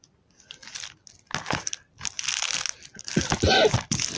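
Plastic shrink wrap on Blu-ray cases crinkling as the cases are handled and set down, with a few light clacks of the plastic cases. It starts about one and a half seconds in and keeps going.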